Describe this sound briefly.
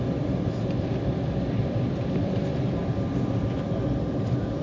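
Airliner's jet engines running steadily at low power, heard from inside the passenger cabin as the plane taxis, a constant drone with a thin steady whine over it.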